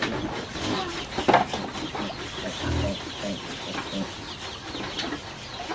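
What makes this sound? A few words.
water, chicken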